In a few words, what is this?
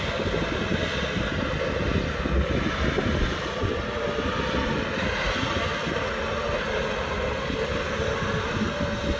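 tractor engine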